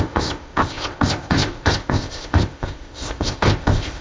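Chalk writing on a blackboard: a rapid run of short scratching strokes, about four or five a second, as Chinese characters are written.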